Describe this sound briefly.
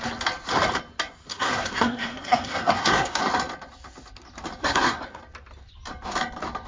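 Thin sheet-metal eave flashing being handled and shifted along a roof edge: bursts of scraping and rattling with a metallic ring.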